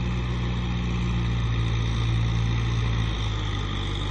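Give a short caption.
Kubota M6040 SU tractor's four-cylinder diesel engine running under load as it drives a rotary tiller through flooded paddy mud.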